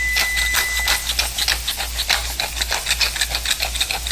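Hand-turned pepper mill grinding peppercorns: a fast, steady run of dry crunching clicks.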